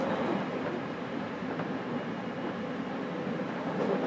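Running noise inside a JR Kyushu 817 series 3000-subseries motor car (MoHa 817-3002, Hitachi IGBT inverter) travelling between stations: a steady rumble of wheels on the rails, with one faint click near the end.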